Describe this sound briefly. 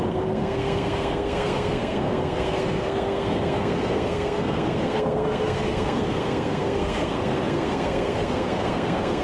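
Honda sport bike engine running at a steady cruising pitch under heavy wind roar on the microphone.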